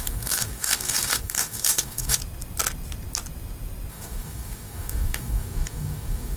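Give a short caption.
A plastic 3x3 speedcube being turned fast by hand, a rapid clacking rattle of turns.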